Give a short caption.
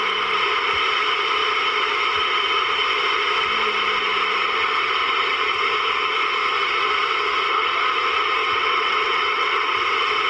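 Receiver static and hiss from a Ranger VR-9000 multimode 11-meter CB radio as it is tuned up through quiet channels with no station heard.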